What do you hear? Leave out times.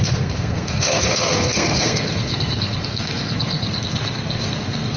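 Mostly near silence, broken by a few faint clicks and scrapes of welded-wire fencing being handled at a fence post.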